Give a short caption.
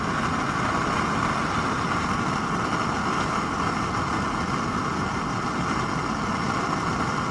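Pressurized liquid-fuel camp stove burning steadily under a kettle, a constant rushing noise from the burner.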